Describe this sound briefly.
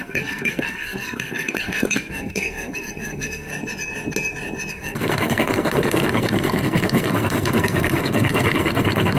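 A metal spoon rapidly whipping instant coffee with a little water in a ceramic cup: a fast scraping, with the cup ringing steadily.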